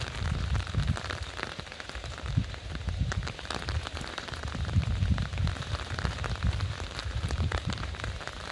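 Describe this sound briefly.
Steady rain hiss with a patter of drops and drips. Intermittent low rumbles come and go throughout.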